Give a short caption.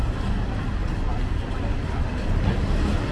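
City street ambience: a steady rumble of traffic with passers-by talking indistinctly.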